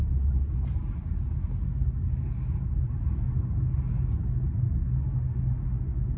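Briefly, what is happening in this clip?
Steady low road and engine rumble heard inside the cabin of a moving taxi.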